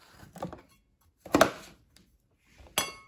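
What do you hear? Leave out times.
Kitchen knife cutting rind off a cantaloupe on a cutting board: a few separate thunks of the blade through the melon and onto the board.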